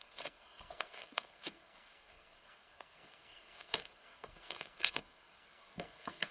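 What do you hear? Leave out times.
Fluffy pink slime made with shaving cream being squeezed and poked by fingers for ASMR, giving irregular sharp pops and crackles.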